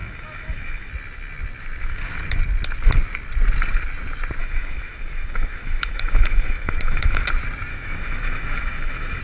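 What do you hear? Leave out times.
Mountain bike rolling fast down a rough gravel track, heard from the rider's own camera: a low rumble of wind and tyres on loose stones, with a steady high buzz throughout.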